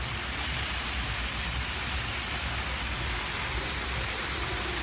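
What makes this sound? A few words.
waterfall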